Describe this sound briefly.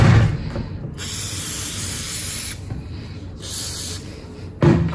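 Aerosol penetrating lubricant (rust-and-moisture remover) sprayed in short hissing bursts onto the presser bar and needle bar of a sewing machine.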